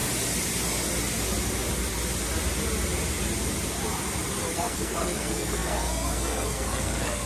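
Steady rushing noise of wind on the microphone, with faint voices in the background.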